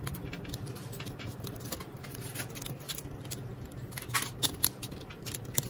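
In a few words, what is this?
phone parts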